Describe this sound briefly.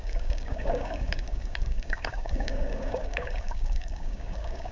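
Water heard from underwater.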